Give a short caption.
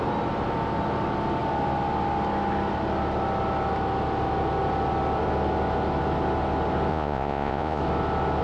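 Cummins ISL9 inline-six diesel engine and Allison B400R6 automatic transmission of a 2011 New Flyer Xcelsior XD40 transit bus running, heard from inside the passenger cabin: a loud, steady drone with a high tone that slowly drifts in pitch.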